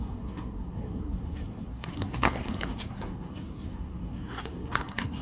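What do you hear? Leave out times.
Soft handling of a plastic toy surprise capsule and its contents: a paper leaflet and plastic wrapper rustling and crinkling.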